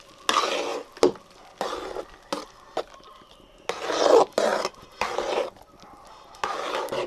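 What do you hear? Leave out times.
Metal spoon stirring and scraping thick banana puree around a metal pan, in many short, irregular strokes.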